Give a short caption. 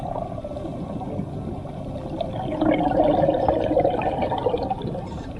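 Underwater sound picked up by a camera below the surface: a low rumble of moving water.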